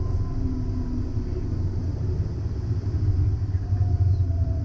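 Cockpit noise of a Cessna Citation CJ3 business jet rolling down the runway after touchdown: a steady low rumble of the wheels and airframe under the jet engines, with a faint whine over it.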